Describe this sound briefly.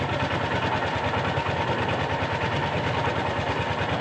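Small fishing boat's engine running steadily, pushing the boat along at trolling speed.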